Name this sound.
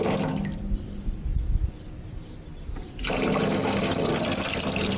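float valve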